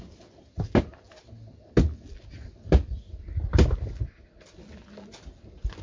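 Five sharp blows about a second apart, like a tool striking in a steady work rhythm, followed by a few fainter knocks.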